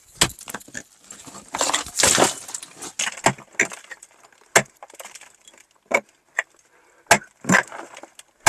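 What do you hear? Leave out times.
A pick breaking out rock.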